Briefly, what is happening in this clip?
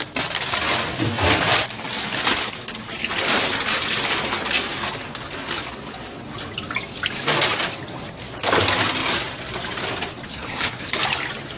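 Water splashing and pouring, with occasional clinks of dishes and pans.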